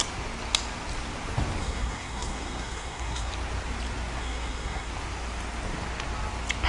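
Eating fried chicken by hand: a few sharp crunching and smacking clicks scattered through, with a louder crackling crunch near the end, over a steady hiss.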